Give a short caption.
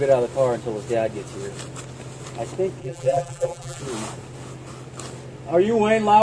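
A person's voice talking in short phrases, unclear words, over a steady low hum.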